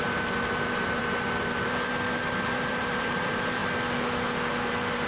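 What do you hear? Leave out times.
Electric train of the Ichibata Electric Railway standing at the station, its onboard equipment and fans giving a steady hum with a few held tones over a constant hiss.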